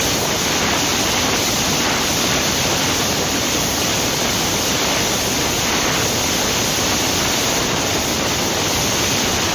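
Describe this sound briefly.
Loud, steady wind rush on the microphone of a motorcycle cruising at about 100 km/h in sixth gear, with no engine note standing out from it.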